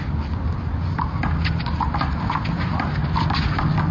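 A one-wall handball rally on an asphalt court: quick footsteps and sneaker squeaks, with sharp slaps of the ball off hands and the wall. From about a second in there is a rapid string of short knocks and squeaks.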